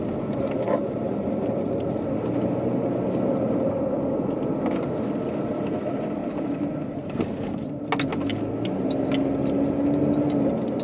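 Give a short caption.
Car driving on a paved road: a steady drone of engine and tyre noise.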